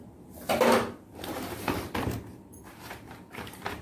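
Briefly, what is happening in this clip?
Toys and their packaging being handled in a cardboard box: scattered knocks and rustles.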